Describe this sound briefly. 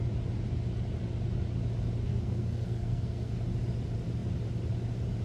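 Steady low mechanical hum and rumble, even throughout.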